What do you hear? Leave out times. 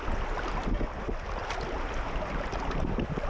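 Small waves lapping and washing over shallow water and a cobble beach as a sea kayak glides in close to shore.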